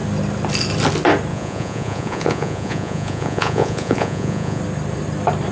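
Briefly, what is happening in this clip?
Coiled cables with metal plug connectors clicking and rattling as they are handled and lifted out of a box's foam insert.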